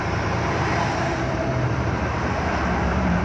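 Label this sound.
truck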